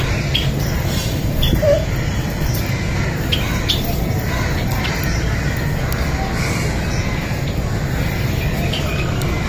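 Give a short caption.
Java sparrows chirping: short, scattered call notes from a small flock, over a steady low hum.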